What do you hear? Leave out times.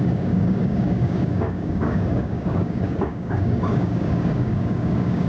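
Metro-North M7A electric multiple-unit train heard from inside the car while running: a steady electric hum over the rumble of the wheels on the rails, with occasional clicks of the wheels passing over rail joints.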